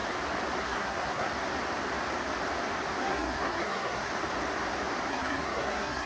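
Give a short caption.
White water rushing steadily down a small waterfall below a weir and over rocks, heard up close.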